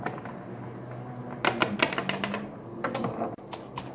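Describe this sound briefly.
Small plastic Littlest Pet Shop figures tapped and hopped along a wooden tabletop and handled.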